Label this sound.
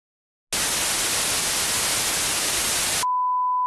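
TV static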